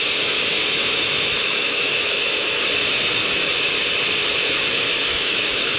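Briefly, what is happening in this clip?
Earth auger on a radio-controlled Liebherr A918 excavator drilling a hole in gravelly soil.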